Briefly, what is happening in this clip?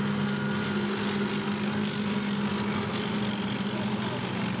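Tracked CVR(T) Spartan FV103 armoured personnel carrier driving, its engine running steadily.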